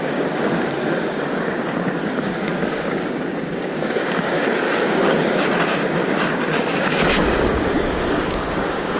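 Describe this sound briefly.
Sea surf washing steadily over shoreline rocks.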